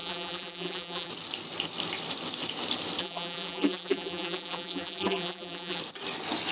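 Soaked soya chunks frying in hot oil in a wok: a steady sizzling hiss with scattered small pops.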